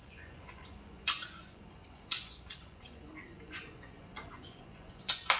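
Close-up eating sounds from chewing fried pork ribs: about five short, sharp mouth clicks and smacks spread out over a few seconds, the loudest two close together near the end.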